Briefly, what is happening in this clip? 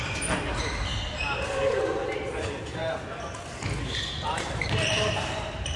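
Indoor badminton doubles play: sharp racket hits on the shuttlecock at irregular intervals and short squeaks of shoes on the wooden court floor, over a background of voices in a large, echoing hall.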